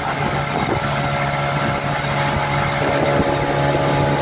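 Small outboard motor running steadily at cruising speed, a constant low engine note, over the rush of water churning in the boat's wake.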